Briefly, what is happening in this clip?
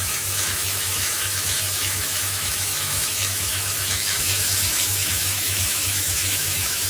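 Electric arcs from a Tesla coil discharging continuously: a steady, loud crackling hiss over a low, fluttering buzz.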